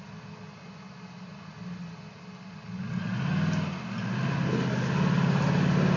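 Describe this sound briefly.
Modified Jeep Wrangler YJ's engine working hard under load as it climbs a steep muddy gully.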